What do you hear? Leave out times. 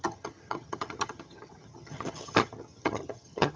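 Irregular plastic clicks, taps and knocks from handling a Pyronix Deltabell Plus alarm bell box as its cover is taken off.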